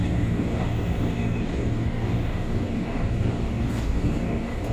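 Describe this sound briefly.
Running noise inside a JR 203 series electric multiple unit motor car: a steady rumble of wheels on rail with a low hum from the running gear.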